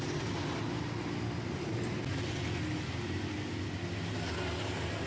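A motor running steadily with a low hum, like an idling engine.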